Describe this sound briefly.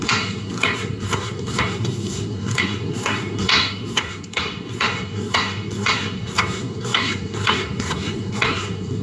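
Knife slicing bitter gourd (ampalaya) on a cutting board: sharp taps of the blade striking the board, irregular and in short runs.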